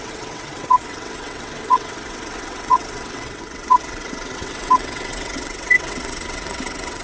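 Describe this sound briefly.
Film-leader countdown beeps.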